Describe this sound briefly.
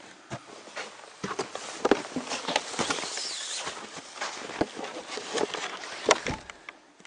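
Close rustling and crackling of dry hay and a bag as they are handled, coming and going in irregular spells with many small crackles.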